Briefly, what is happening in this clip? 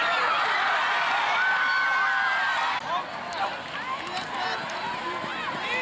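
Football crowd in the stands cheering and yelling, many voices overlapping with no words standing out.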